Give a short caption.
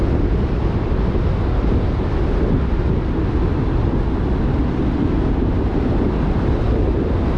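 Jeep Rubicon driving at road speed: steady road and wind noise over a low rumble.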